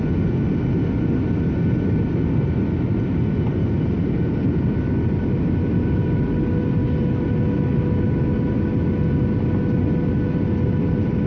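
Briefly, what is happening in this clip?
Boeing 737-800 cabin noise from a window seat over the wing during the landing approach: a steady rush of airflow and the CFM56-7B engines, with a thin whine in several steady tones.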